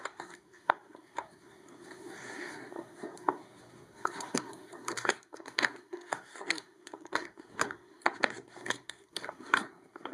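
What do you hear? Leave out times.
Irregular clicks, taps and scrapes of a dog's claws and nose on a wooden treat-puzzle board, with the wooden pegs and sliders knocking in their slots.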